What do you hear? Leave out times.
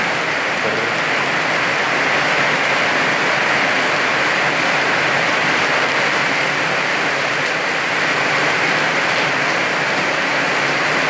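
Very heavy rain falling in a loud, steady downpour, with runoff pouring off the roof edge and splashing onto the wet paved walkway.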